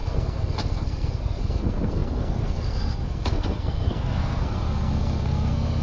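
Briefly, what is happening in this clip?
Harley-Davidson touring motorcycle's V-twin engine running as the bike rolls at town speed.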